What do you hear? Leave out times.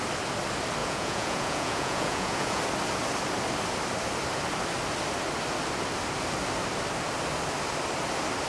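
Whitewater rapid rushing between large boulders on a mountain river: a loud, steady wash of water noise that does not change.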